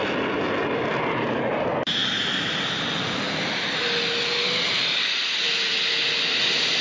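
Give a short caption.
F/A-18 Hornet's twin jet engines roaring at takeoff thrust as it lifts off.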